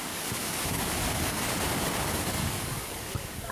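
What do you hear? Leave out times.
Sea water lapping and washing, with wind buffeting the camera microphone.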